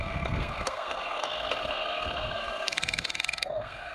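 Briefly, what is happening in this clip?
Small electric motors and gearboxes of radio-controlled construction models whining steadily at several pitches.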